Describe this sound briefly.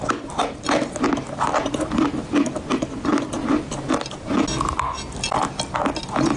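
Close-miked chewing of hard eating chalk.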